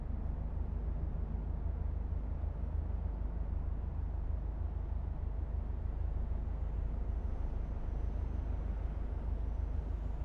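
Steady low rumble of a car idling while stopped in traffic, heard from inside the cabin.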